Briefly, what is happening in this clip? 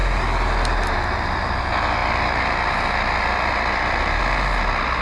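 Degen DE1103 shortwave radio in SSB mode playing band static with a steady buzzing interference signal and faint steady tones underneath, which the owner finds strange because it covers the whole shortwave band.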